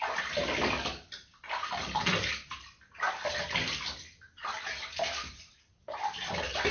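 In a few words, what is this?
water splash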